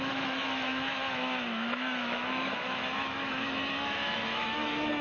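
Formula SAE race car's engine running at steady revs as the car corners around cones on the skid pad, its pitch dipping slightly about two seconds in and rising a little near the end.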